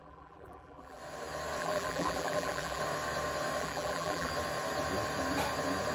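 Manual vertical milling machine running with its end mill working a metal block held in a vise. The steady machine noise comes in about half a second in and holds.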